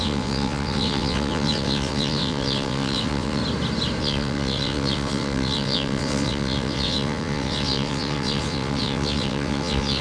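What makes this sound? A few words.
bird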